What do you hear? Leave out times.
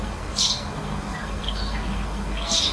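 Small songbirds singing: many quick high chirps and short warbled phrases, over a low steady background rumble.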